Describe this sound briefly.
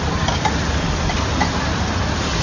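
Squid tentacles sizzling on a hot flat-top griddle over a steady low rumble of street noise.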